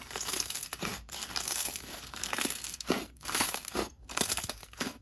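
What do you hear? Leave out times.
Snow fizz slime (a glue-based snow fizz base mixed with clear water slime) being squeezed, stretched and folded by hand. It gives dense, irregular crunching and crackly bubble pops.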